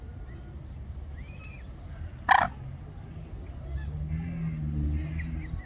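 A coot gives one short, sharp call about two and a half seconds in. Faint songbird chirps and a steady low rumble lie underneath, with a low hum swelling near the end.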